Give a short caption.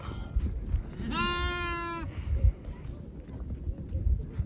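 Baby goat bleating.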